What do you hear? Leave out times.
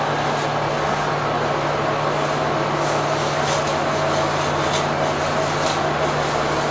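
Steady low machine hum, like a running fan or air-conditioning unit, holding one even drone throughout.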